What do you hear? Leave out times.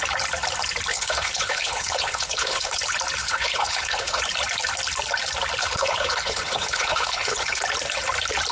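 Small shallow forest stream trickling steadily over sand and leaf litter, a faint, even babble of running water.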